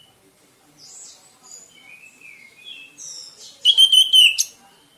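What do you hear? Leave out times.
Male orange-headed thrush singing.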